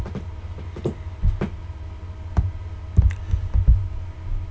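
Irregular clicks and light thumps from a computer mouse and keyboard being used at a desk, over a steady low hum.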